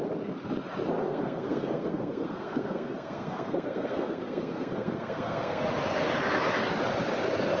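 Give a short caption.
Boeing 737 jet engines running up to takeoff thrust, a loud steady roar of jet blast.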